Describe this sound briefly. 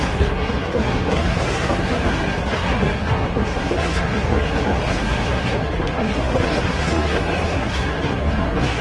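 Freight train of covered bogie hopper wagons rolling past at steady speed: a continuous rumble of wheels on rail with an irregular clickety-clack over the rail joints and points, and a faint steady high tone above it.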